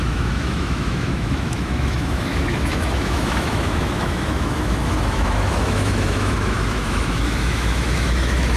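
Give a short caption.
Road traffic driving past: cars, minibuses and heavy trucks with engines running and tyres on the road, under a steady low rumble that swells several times as vehicles go by.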